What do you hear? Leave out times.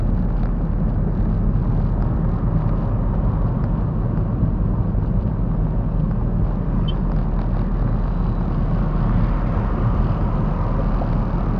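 Steady engine and road noise of a car driving along, heard from inside the cabin, with a low engine drone underneath.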